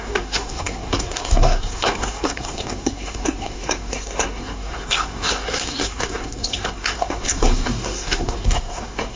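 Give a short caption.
A person eating chicken leg curry and rice by hand: close-miked biting and chewing, with many short, sharp crunchy clicks.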